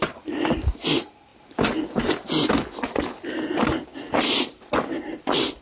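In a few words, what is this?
footsteps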